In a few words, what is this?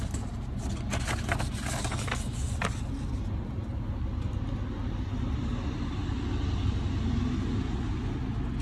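paper pages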